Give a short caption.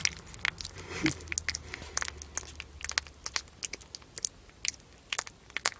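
A young red fox kit chewing soft banana: many quick, irregular wet clicks of its mouth and teeth. A low hum runs underneath for parts of it.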